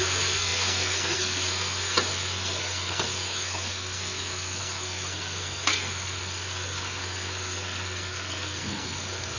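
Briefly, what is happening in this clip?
Onions and capsicum sizzling in a hot iron wok.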